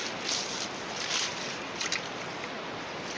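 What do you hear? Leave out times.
Several brief rustles and small splashes of hands searching through floating water hyacinth leaves and shallow water.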